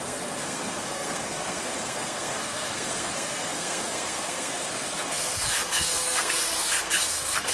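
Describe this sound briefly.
Storm wind buffeting the microphone over rushing floodwater, a loud steady noise.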